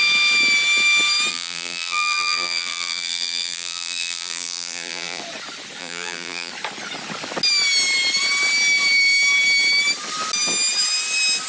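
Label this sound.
power tool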